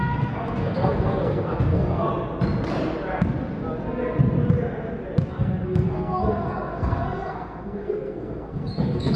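A basketball bouncing several times on a hardwood gym floor as a player dribbles at the free-throw line, over voices talking in the gym.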